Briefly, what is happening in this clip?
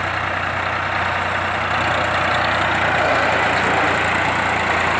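Powertrac 445DS tractor's diesel engine running steadily under load as it pulls a rotavator through flooded mud.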